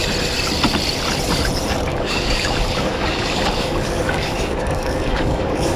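Wind rumbling on the microphone and small waves lapping against a kayak's hull, with a faint steady hum.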